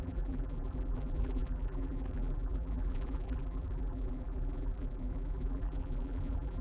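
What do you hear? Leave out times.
Van driving, heard from inside the cabin.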